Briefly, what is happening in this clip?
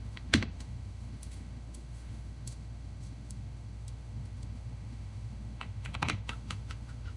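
Scattered light clicks and taps from a smartphone being handled during a screen repair.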